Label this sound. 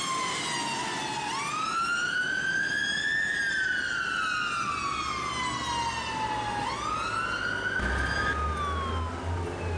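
siren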